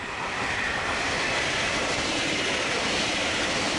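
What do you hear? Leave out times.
Push-pull passenger train, a cab control car and a rake of coaches, passing close by on the near track.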